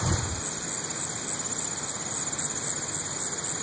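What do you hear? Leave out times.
Insects trilling steadily in a quiet outdoor background, a faint high-pitched pulsing chorus.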